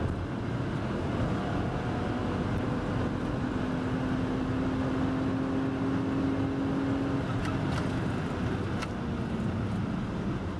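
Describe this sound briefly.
Volkswagen Golf Mk3 VR6's 2.8-litre 12-valve V6, heard from inside the cabin, accelerating hard.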